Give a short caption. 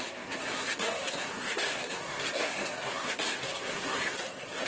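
Sany SR150C hydraulic rotary piling rig working at the bore hole, with repeated short metallic squeals and clanks from its drill head and auger.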